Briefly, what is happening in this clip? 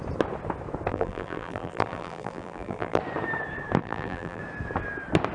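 Many fireworks going off across a town at once: a continuous rumble and crackle of distant bangs.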